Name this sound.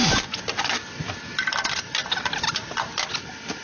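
cordless drill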